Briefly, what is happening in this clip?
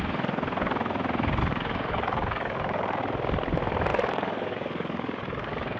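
A CH-53 heavy-lift helicopter running on the ground with its rotor turning.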